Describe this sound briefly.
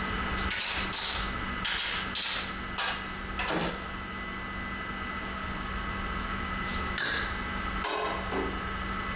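Steady hum of bakery machinery, with several constant tones in it, under sharp knocks and clatters of metal utensils handled on a stainless-steel worktop.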